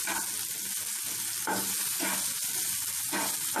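Sliced onions, garlic and ginger sizzling in oil in a nonstick frying pan as they are sautéed. A metal slotted spatula stirs them, scraping across the pan about five times.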